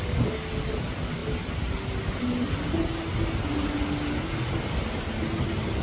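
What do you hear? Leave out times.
Steady low rumble of surf and wind on the microphone, with faint short pitched notes coming and going above it.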